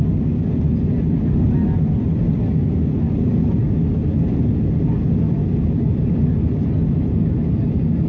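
Airbus A320 cabin noise after takeoff: a steady, loud, low roar of the jet engines and rushing air, heard from inside the cabin.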